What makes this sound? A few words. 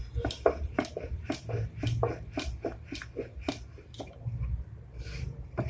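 rolling pin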